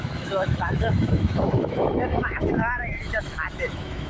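Talking over steady motorbike riding noise, low engine and road rumble with wind rushing on the microphone.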